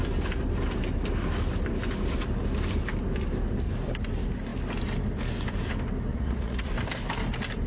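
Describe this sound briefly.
Steady low rumble of an idling pickup truck heard from inside the cab with the window open, with repeated rustling, scraping and handling clicks as papers are searched for.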